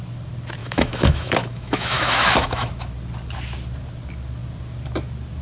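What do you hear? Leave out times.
VHS cassette handled and slid out of its cardboard slipcase.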